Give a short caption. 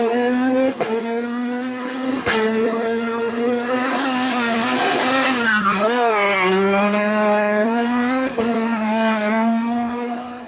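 Rally car engine held at high revs. Its pitch drops sharply and climbs back several times as the driver brakes, shifts gear and accelerates through the bends.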